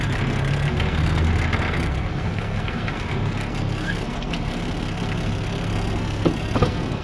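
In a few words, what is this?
truck engine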